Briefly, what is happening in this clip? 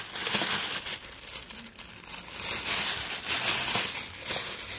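Thin clear plastic packaging crinkling and rustling as it is handled and pulled off.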